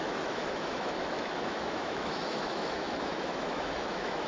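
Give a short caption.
Steady flowing water of a river rapid on the Yoshino River.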